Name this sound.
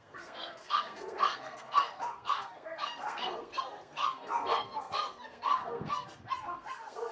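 dog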